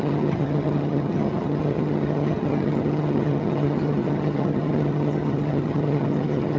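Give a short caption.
Cabin noise of a Boeing 737-800 in the climb after takeoff, heard from a window seat by the wing: the steady, deep rumble of its CFM56-7B engines and rushing airflow, holding an even level throughout.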